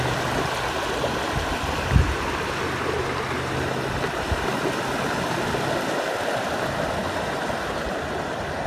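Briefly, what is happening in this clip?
Steady rush of water from a waterfall.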